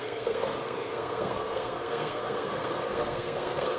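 Vacuum cleaner running steadily, its motor giving a held hum under a rushing noise as it sucks debris off the top of an engine.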